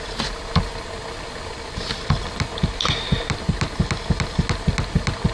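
Computer mouse scroll wheel clicking through its notches in a quick, even run of light clicks, about five a second, starting about halfway through; a single click comes just at the start.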